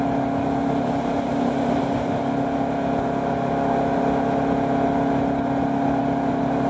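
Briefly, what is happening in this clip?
Motorboat engine running steadily at speed, with water rushing along the hull.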